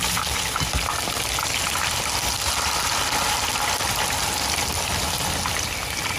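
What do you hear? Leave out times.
Battered sweet potato sticks and shrimp deep-frying in a pan of hot oil: a steady sizzle with dense crackling pops.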